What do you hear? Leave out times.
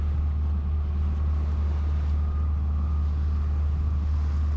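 Sailboat's inboard engine running steadily under way, heard as a constant low drone.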